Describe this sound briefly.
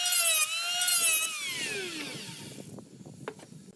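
Handheld electric planer running with a high motor whine that sags in pitch as the blades bite into the wood and recovers between passes.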